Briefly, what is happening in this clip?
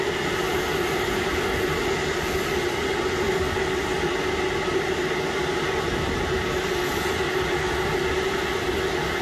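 Steady airport ramp noise: a constant turbine whine made of several held tones over a low rumble, unchanging throughout.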